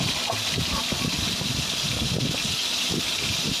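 Spiced brinjal (eggplant) slices shallow-frying in oil in an iron kadai, a steady sizzling hiss with small crackles.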